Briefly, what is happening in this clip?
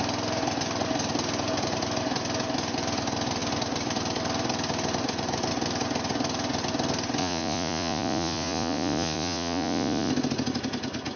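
Snapper SR1230 rear-engine rider's Briggs & Stratton engine being started: a few short bursts as it cranks.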